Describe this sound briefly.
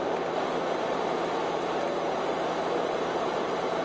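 Steady in-flight cockpit noise of a Bombardier Dash 8-400 (Q400): the drone of its Pratt & Whitney PW150A turboprops and propellers mixed with airflow rush. It is an even, unchanging rushing noise with a low steady hum underneath.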